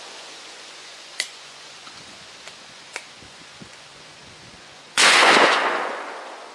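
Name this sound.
shotgun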